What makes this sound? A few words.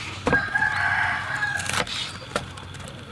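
rooster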